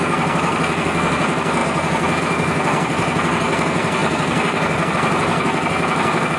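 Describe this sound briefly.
Hand-crank-started single-cylinder diesel engine running as it is warmed up, a steady loud chugging.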